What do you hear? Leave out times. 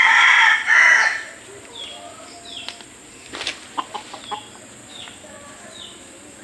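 A native rooster giving rapid strings of clucks and squawks as it is caught and handled.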